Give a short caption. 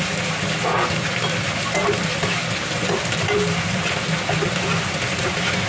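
Cod steaks and tomato halves frying in a pan, with a steady sizzle.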